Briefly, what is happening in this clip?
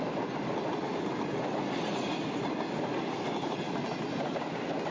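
Green Line Express passenger train passing at speed close by.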